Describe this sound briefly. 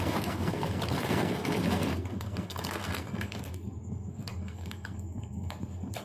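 Dry penne pasta poured from a plastic packet into a steel pot of water.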